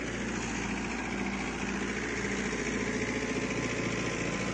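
Mahindra Yuvo 585 DI 4WD tractor's four-cylinder diesel engine running steadily under load at about 1800 rpm, driving a rotavator that churns through damp soil.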